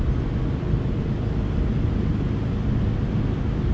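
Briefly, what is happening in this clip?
Cabin noise of a New Flyer XDE60 diesel-electric hybrid articulated bus under way: steady drivetrain drone and road rumble.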